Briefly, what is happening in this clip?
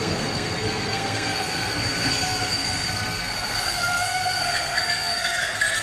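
Passenger train hauled by a PKP EP07 electric locomotive running in beneath, with a steady rumble of wheels on the track.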